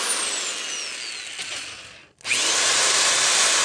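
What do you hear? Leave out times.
Electric drill with a 1/8-inch bit drilling out the stamped pins that hold a corner key in an aluminium screen-window frame.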